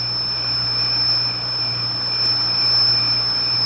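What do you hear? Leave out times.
A steady high-pitched whine over a low hum and an even hiss, with no distinct events.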